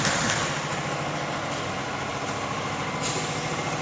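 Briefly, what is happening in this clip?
Automatic folder gluer machine running with a steady mechanical hum.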